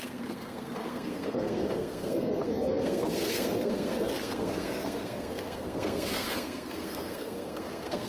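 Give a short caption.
Choppy water slapping and splashing against the hull of a Hobie Pro Angler 12 kayak, with wind buffeting the microphone.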